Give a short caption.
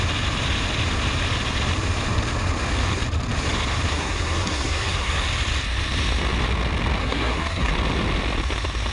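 Loud, steady rush of freefall wind buffeting the microphone of a body-mounted camera.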